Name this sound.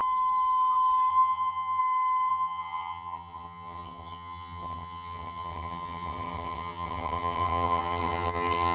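train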